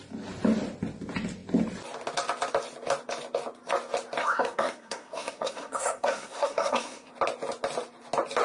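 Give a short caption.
Hands mixing flour and a liquid mixture into an early brioche dough in a glass bowl.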